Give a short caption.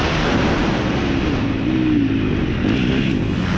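MX2-class motocross bike engine revving hard, its pitch rising and falling over and over as the throttle is opened and shut, with short dips when it backs off.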